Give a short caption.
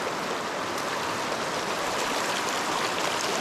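Steady rush of flowing water, an even hiss with no let-up.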